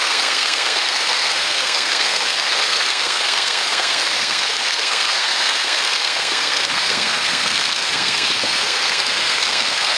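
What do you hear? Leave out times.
Small stream of water splashing over stones, with drops falling from a mossy rock overhang into it; a steady rush of water.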